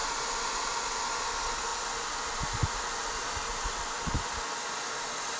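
Hair dryer running steadily, blowing hot air. Two or three light handling knocks come about halfway through.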